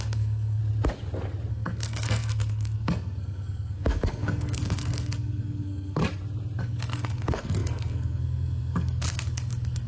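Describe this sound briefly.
Fireworks shots fired from a multi-tube launcher mounted on a homemade tracked robot vehicle.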